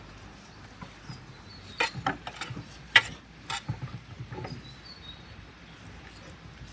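A kitchen knife clicking and scraping against a metal baking tray as boiled chicken is pulled off the bone. A cluster of sharp clicks falls in the middle, the loudest about three seconds in.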